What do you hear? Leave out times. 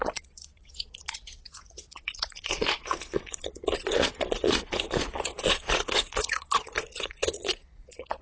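Close-miked chewing of raw shrimp with fish roe, one mouthful bite after bite.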